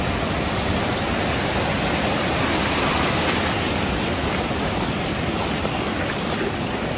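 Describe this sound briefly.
Ocean surf washing in over shallow sand at the water's edge: a steady rushing wash of water.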